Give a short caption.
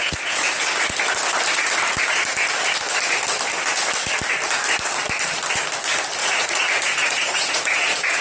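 A roomful of children clapping their hands, with many quick claps overlapping throughout.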